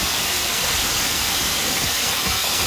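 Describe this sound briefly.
Acquafraggia waterfall: a steady rush of water falling down and spraying onto the rock face.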